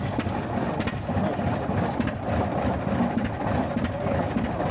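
Antique Avery tractor's engine running, firing with sharp, uneven exhaust cracks a few times a second over a steady mechanical clatter.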